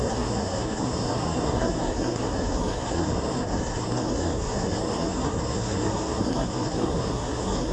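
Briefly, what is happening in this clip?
Steady road and wind noise from a BMW 330i driving along, a constant low rushing that never changes.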